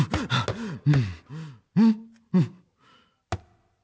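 A man's low voice making a quick run of short non-word sounds, each rising and falling in pitch, with one held note about two seconds in. It goes quiet after that, and a single sharp click comes about three and a half seconds in.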